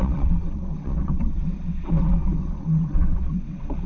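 Motorboat engine running with a steady hum, under heavy, gusting wind rumble on the microphone.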